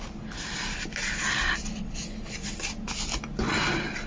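Sheets of card-weight paper rubbing and sliding against each other as they are handled and squared up, in several short rustles with one sharp tap about a second in.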